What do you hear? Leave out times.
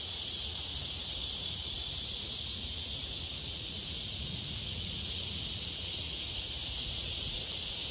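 Steady, dense high-pitched chorus from the woods, which the uploader takes for tree frogs singing their rain songs, with a low rumble of wind coming and going underneath.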